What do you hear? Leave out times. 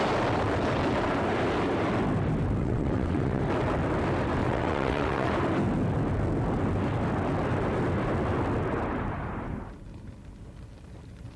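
Long continuous rumbling roar of a nuclear test explosion and its blast wave, swelling in several surges.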